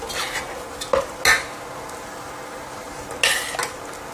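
Steel ladle clinking and scraping against a stainless steel pot while scooping out mutton gravy. There is a soft scrape, then two sharp clinks just over a second in and another about three and a half seconds in.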